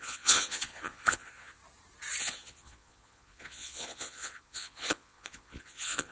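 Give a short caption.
Paper rustling as a stiff printed card booklet is handled and its pages turned, in short scratchy swishes and soft clicks, faint overall.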